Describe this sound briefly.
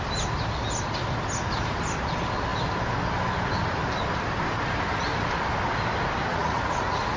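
Steady city traffic noise.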